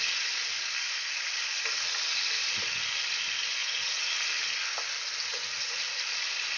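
Chicken pieces sizzling steadily as they fry in hot oil in a kadhai, with a wooden spatula tapping and scraping the pan a few times as it stirs them.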